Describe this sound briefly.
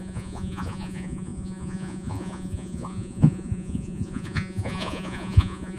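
Kayak paddles dipping in calm water.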